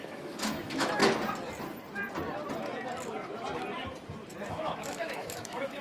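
Men talking and calling out, unintelligible, around a horse-racing starting gate, with a few sharp knocks about a second in.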